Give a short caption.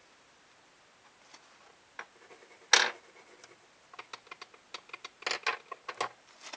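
Small clicks and taps of felt-tip markers and a pen being handled on paper and a wooden desk.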